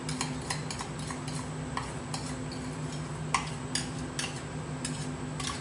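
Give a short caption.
A metal spoon scraping and tapping a small steel-and-copper serving dish: a run of light, irregular clicks over a steady low hum.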